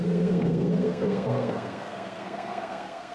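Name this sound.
film soundtrack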